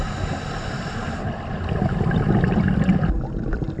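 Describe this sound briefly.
Underwater sound of scuba diving.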